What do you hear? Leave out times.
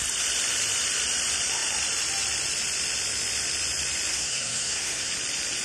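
Small electric motor, a drill-type stirrer, running steadily and spinning a bent metal rod in a glass beaker to mix a bleaching agent into distilled used engine oil: a steady high-pitched whir.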